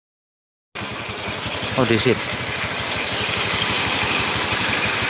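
Motorcycle engine running steadily with even, rapid firing pulses; it cuts in abruptly after about a second of dead silence.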